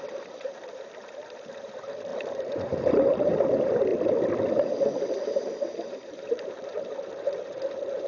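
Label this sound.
scuba bubbles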